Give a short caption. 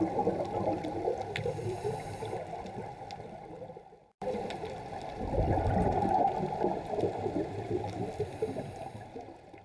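Underwater recording of a scuba diver breathing through a regulator.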